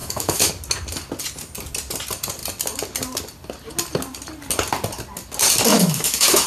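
Toy poodles' claws clicking on a hard laminate floor as they run about, an uneven patter of many small taps. About five and a half seconds in, a short, louder sound slides down in pitch.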